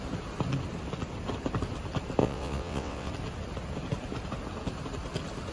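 Strong wind rumbling and buffeting steadily, with irregular sharp slaps of a flag against its metal flagpole; one slap about two and a half seconds in is the loudest.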